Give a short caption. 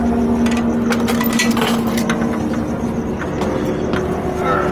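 A wrench and hand tools clink against metal on the motorcycle a handful of times, in scattered sharp knocks. Under them run a steady hum that shifts pitch now and then and a continuous cricket trill.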